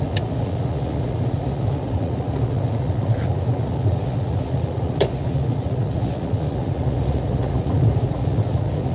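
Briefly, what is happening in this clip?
Steady low hum of a car's engine and tyres heard from inside the cabin while driving slowly, with a few faint clicks.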